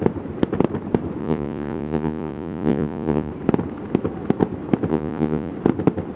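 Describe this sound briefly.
Aerial fireworks bursting in quick succession.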